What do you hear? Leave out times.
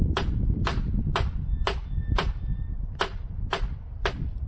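Firewood being chopped by hand.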